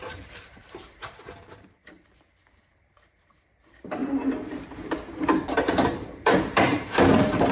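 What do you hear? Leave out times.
Cordless drill spinning a step bit, cutting a 1 1/8-inch hole through a mower-tractor's front pan.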